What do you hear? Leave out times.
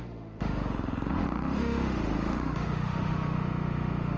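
Kawasaki KX450 dirt bike's single-cylinder four-stroke engine revving up and down as it accelerates and wheelies.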